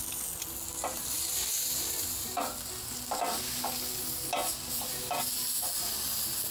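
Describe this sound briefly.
Hanger steaks sizzling over hot charcoal on a grill grate, a steady faint hiss. Metal tongs click sharply against the grate and meat about half a dozen times as the steaks are handled and flipped.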